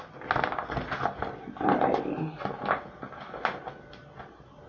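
Plastic wig packaging crinkling and rustling in irregular bursts as it is handled and opened.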